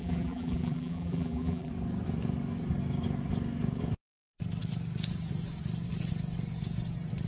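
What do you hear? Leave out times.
A steady, low engine-like drone, cut off briefly several times.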